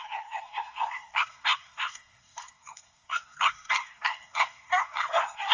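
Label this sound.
dog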